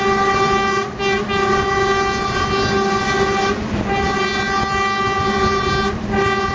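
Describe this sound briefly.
Train horn sounding a single steady note: one long blast with a brief break early on.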